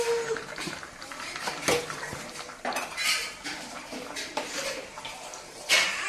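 Metal spoon stirring a thick curry in a metal cooking pot, scraping the sides and clinking against the rim several times, with the loudest clink near the end.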